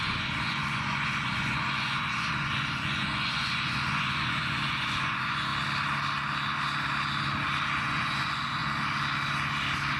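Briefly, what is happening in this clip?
Diesel engine of a narrow-gauge peat railway locomotive running steadily as it hauls a loaded train of peat wagons.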